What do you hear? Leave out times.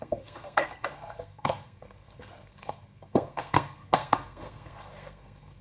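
Thick wooden spoon knocking and scraping against a pot as it mashes and rubs moistened barley flour into a crumbly dough. The knocks are irregular.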